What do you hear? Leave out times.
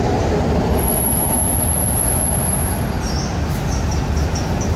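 Steady outdoor rumble and hiss.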